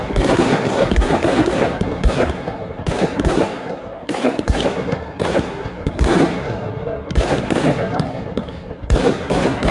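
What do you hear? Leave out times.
Fireworks going off in quick succession.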